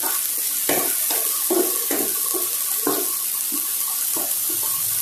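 Spatula stirring chopped onions and green chillies frying in oil in a non-stick kadhai: quick, irregular scraping strokes, about three a second, over a soft sizzle. The onions are being fried until light pink.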